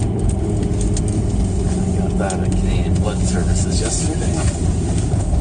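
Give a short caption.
Car engine and road noise heard from inside the cabin while driving.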